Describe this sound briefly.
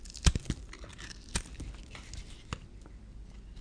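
Utility-knife blade shaving and scraping dry, brittle bars of soap, crackly scraping strokes coming in bursts with short pauses between them.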